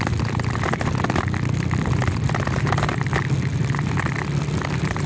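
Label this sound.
motorcycle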